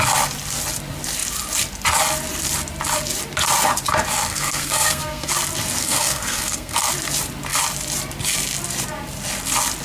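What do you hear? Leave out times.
Hands kneading a soft, oily dough on a floured silicone mat.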